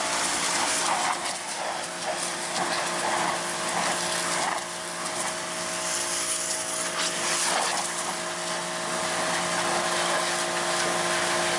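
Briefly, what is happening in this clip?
Pressure washer running steadily, its high-pressure jet hissing and spattering against the underside and wheels of a Cub Cadet zero-turn mower, the spray noise swelling and easing as the wand is moved.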